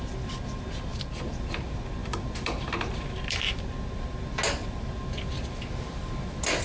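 Scattered light clicks and ticks of a Phillips screwdriver working small screws out of a printhead's metal and plastic housing, with the loosened screws and the tool being set down on the bench. A pair of sharper clicks comes about six and a half seconds in, over a faint steady hum.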